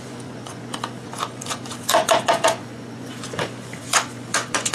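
Light clicks and taps of a small screwdriver working the screws of a plastic portable radio case: about four quick clicks around two seconds in, and another handful near the end.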